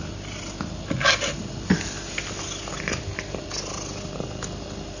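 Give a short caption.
A kitten purring faintly and steadily. A few short scraping noises break in.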